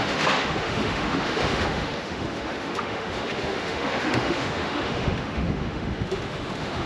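Wind buffeting the microphone and water slapping against the hull of a drifting boat, with a few short splashes or knocks.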